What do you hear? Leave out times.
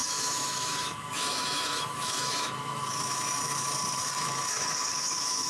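Wood lathe turning a glued-up laminated blank as a turning chisel cuts it: a steady hiss of wood being cut, with a steady whine underneath.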